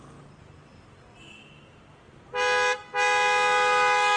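A two-note car horn honks: a short toot about two seconds in, then, after a brief break, a long loud honk held to the end.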